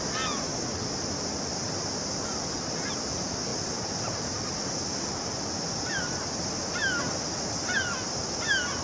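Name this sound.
bird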